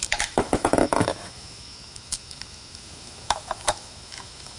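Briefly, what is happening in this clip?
Stainless steel screw being turned in by a hand screwdriver into a beacon's base.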